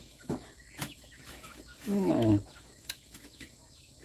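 Poultry calling once, a short falling call about two seconds in, with a brief second call near the end and a few faint clicks and taps.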